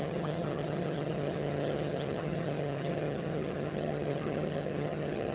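Steady rushing of a shallow flowing river. A low, steady engine-like hum runs under it and fades out about four and a half seconds in.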